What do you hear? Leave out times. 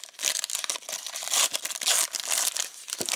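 Foil wrapper of a 2018 Topps MLS trading-card pack being torn open and crinkled by hand.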